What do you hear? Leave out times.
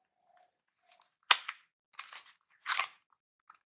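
A small cardboard cosmetics box being handled and opened.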